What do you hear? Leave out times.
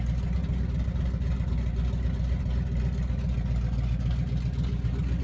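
Chevrolet 502 cubic-inch big-block V8 in a 1969 C10 pickup idling steadily.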